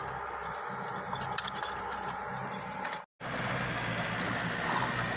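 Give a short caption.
Four-wheel-drive farm tractor's diesel engine running steadily while it pulls a disc plough through the soil.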